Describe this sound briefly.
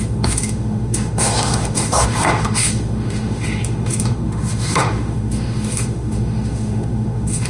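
Chef's knife slicing a green bell pepper on a plastic cutting mat: soft scattered cuts, with a few short clicks of the blade meeting the mat.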